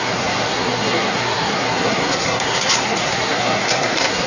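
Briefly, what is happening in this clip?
Steady rushing hiss of air, like a fan or blower running.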